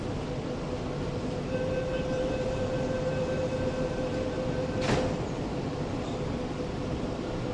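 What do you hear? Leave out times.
MTR Tuen Ma Line electric train at a station platform: a steady rumble.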